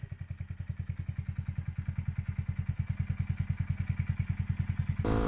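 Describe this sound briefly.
Three 125cc single-cylinder motorcycle exhausts in turn. First a Honda Grom runs steadily through a Yoshimura R-77S muffler.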